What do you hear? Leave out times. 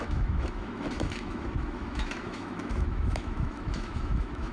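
Cardboard box being opened by hand: flaps rubbing and scraping, with a few sharp taps and clicks, over a continuous low rumble.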